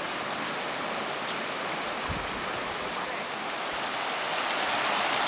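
Steady rush of a flowing stream, an even hiss that grows a little louder over the last couple of seconds.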